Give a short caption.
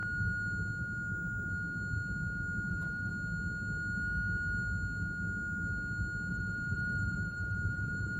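Loudspeaker sounding a steady high-pitched pure tone into a closed resonance tube, over low room rumble. The tone is being tuned up through about 1410 to 1440 hertz toward the tube's n = 11 resonance at 1437 hertz.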